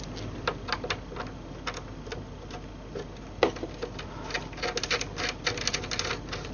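Small irregular clicks and scrapes of a 4-pin CB microphone plug being seated in a Cobra 148GTL radio's mic jack and its threaded retaining ring screwed down, coming thicker in the second half.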